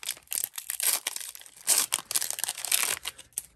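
A Pokémon booster pack's foil wrapper being torn open and crinkled by hand: a dense run of sharp crackles that thins out near the end. The wrapper is a tough one to get open.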